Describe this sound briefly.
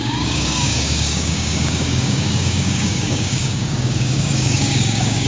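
An engine running steadily with an even, low hum.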